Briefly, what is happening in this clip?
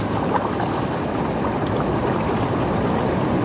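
Shallow, fast-flowing river water rushing over stones close by, a loud steady rush.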